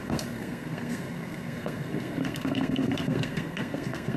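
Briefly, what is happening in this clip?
Glass test tubes and a thin rod clicking and tapping against each other and the plastic beaker of water as they are handled.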